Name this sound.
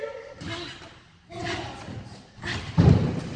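trampoline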